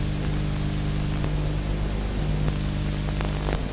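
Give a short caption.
Steady electrical hum with an even hiss and a few faint clicks: the background noise of the recording, with no other sound.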